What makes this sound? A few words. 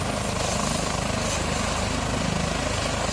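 helicopter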